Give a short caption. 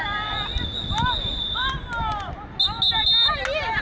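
Shouting voices of players and spectators around a beach handball court.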